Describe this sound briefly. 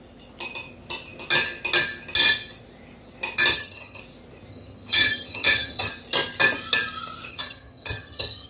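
Metal spoon stirring in a glass mug of water, clinking irregularly against the glass to dissolve sugar.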